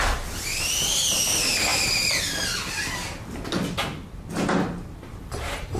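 A high-pitched squeak, rising then falling in pitch over about two seconds, followed by a few light knocks.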